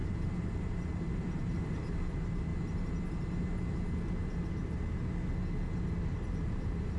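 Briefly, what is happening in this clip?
Cabin noise of a Boeing 787-9 airliner on final approach: a steady, even rumble of engine and airflow heard inside the cabin, with a faint steady whine above it.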